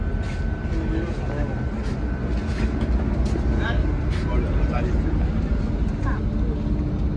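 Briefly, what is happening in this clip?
Steady low hum of a coach bus idling inside the passenger cabin, with indistinct chatter from people on board.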